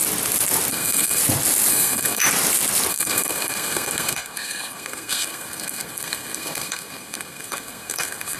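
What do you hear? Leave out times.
Dry hay and straw rustling and crackling as a woodchuck shifts about in its nest, in many small clicks over a hiss.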